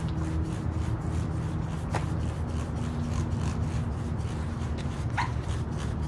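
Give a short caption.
Hand trigger spray bottle squirting liquid onto a boat hull in quick repeated pumps, with a couple of sharper clicks, over a steady low hum.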